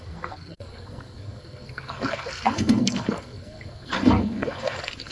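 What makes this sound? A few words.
water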